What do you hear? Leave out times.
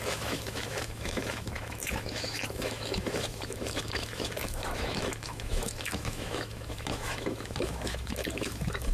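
Close-up eating sounds.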